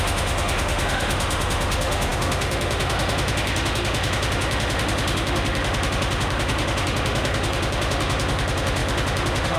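Wooden river fishing boat's engine running steadily under way, very loud, with a fast, even chugging of firing pulses.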